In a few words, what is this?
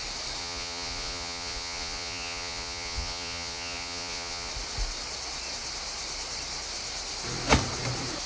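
ambient noise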